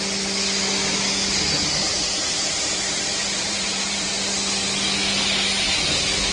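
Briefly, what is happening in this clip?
Carpet extraction wand spraying and vacuuming soiled carpet: a steady rushing hiss of suction and spray over a constant low hum.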